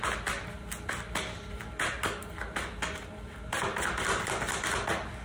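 Tarot cards being shuffled by hand: a run of soft card taps and flicks, coming thicker and faster about three and a half seconds in.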